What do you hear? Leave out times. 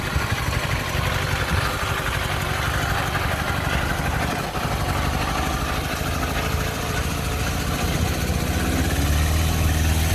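1994 Yamaha YZF750R's inline-four engine idling.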